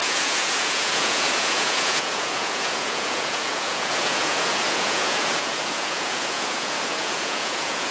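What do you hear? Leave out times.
Mountain river rushing over boulders and shallows. The rush of water is steady within each stretch but jumps abruptly louder or quieter several times.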